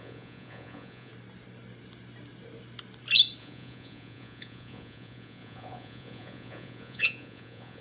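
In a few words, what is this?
budgie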